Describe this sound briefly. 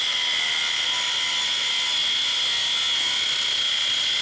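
Angle grinder with a cut-off wheel cutting through a perforated steel hang rail: a steady high whine over a hiss of grinding.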